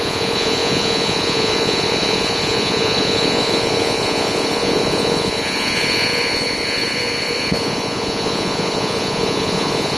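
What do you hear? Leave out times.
BISSELL CleanView Compact upright vacuum running at full suction, a steady motor whine with a rush of air.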